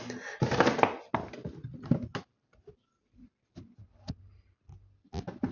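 Hands handling takeaway food containers: scattered light clicks and knocks, two sharp clicks about four seconds in, and quiet in between.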